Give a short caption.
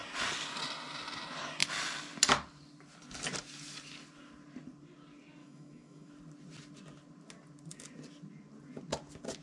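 Paracord crafting handling sounds: scissors snipping cord ends and tools knocking on a cutting mat, heard as several separate sharp clicks over a steady low hum.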